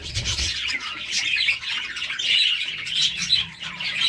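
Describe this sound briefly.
Budgerigars chattering, chirping and squawking without a break, with a few low bumps now and then.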